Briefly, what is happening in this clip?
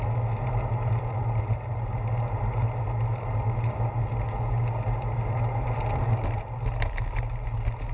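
Steady low rumble with scattered small clicks and rattles: a handlebar-mounted GoPro Hero 4 shaking as a bicycle rolls along a paved path.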